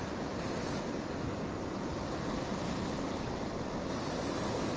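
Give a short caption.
Water from a dam spillway rushing steadily over a low weir and churning into foam below it.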